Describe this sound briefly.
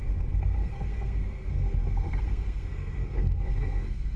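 Single outboard motor running steadily with the boat under way, its hull rushing through choppy water: a loud, even, low rumble throughout.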